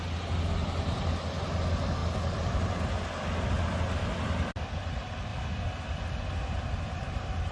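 1966 Buick Electra 225's 401 cubic-inch nailhead V8 (the Wildcat 445) idling steadily.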